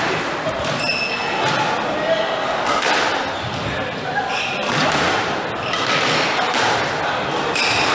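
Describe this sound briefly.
Squash ball being hit back and forth in a rally.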